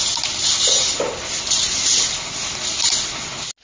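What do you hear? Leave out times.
Light metallic clinks and scrapes of bent steel wire spirals for chain-link fencing being handled on a concrete floor.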